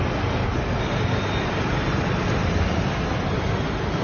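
Steady rumble of riding a two-wheeler through traffic: wind buffeting the microphone, mixed with engine and road noise.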